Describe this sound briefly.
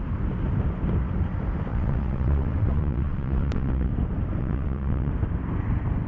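Wind buffeting the microphone over a motorcycle's running engine while riding on the road.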